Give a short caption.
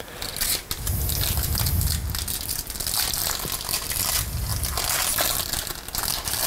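A foil wrapper of a 2018 Bowman Baseball jumbo card pack is torn open and crinkled by hand.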